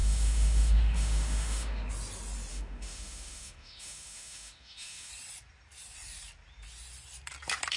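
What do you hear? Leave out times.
Aerosol spray-paint can hissing in short bursts, spraying black paint onto a steel wheel.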